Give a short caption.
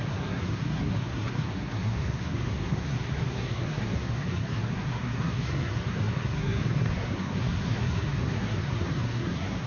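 Steady low rumble of street traffic, with no distinct passing vehicle or impact standing out.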